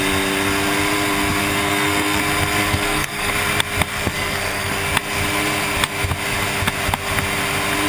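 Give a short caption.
Honda TRX250R's two-stroke single-cylinder engine running under load as the quad is ridden along a gravel road.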